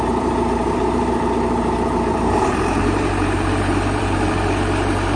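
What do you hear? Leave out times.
Heavy engine idling steadily.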